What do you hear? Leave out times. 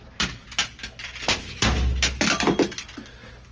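Objects being handled on an office desk.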